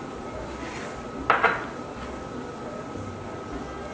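A single sharp clink of white ceramic ramekins being handled on a granite countertop about one and a half seconds in, over a faint steady high hum.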